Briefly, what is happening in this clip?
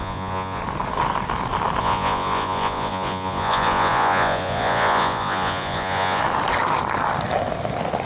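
Whale meat sizzling and crackling as it fries in olive oil in a small metal camping mug on a gas canister stove, with a spoon clicking and scraping against the mug as the meat is stirred.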